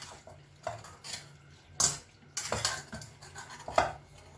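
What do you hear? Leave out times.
A metal spoon scraping and clanking against a steel pot while boiled macaroni is scooped out, in a string of irregular clinks and scrapes.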